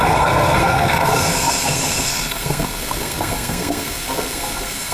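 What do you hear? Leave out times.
Underwater sound of a scuba diver breathing through the regulator.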